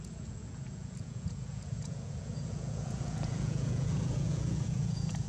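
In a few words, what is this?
background rumble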